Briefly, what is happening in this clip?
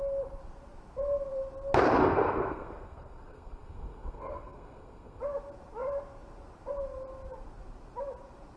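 Beagles baying in short, repeated pitched bays while running a rabbit.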